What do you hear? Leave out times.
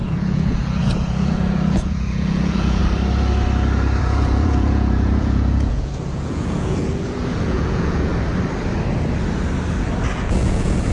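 Freeway traffic streaming past at speed: a steady rush of tyres and engines.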